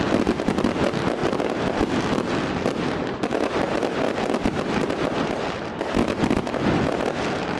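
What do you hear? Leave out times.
Fireworks display: a dense, continuous barrage of bangs and crackling.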